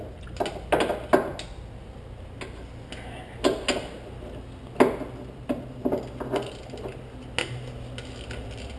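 Metal clicks and clinks of a flywheel/flex plate holding tool being fitted into place by hand under the car, a dozen or more irregularly spaced taps, over a low steady hum.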